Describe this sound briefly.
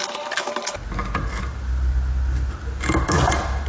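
Light clicks and scrapes of a camshaft position sensor being pushed and worked out of its bore in the cylinder head.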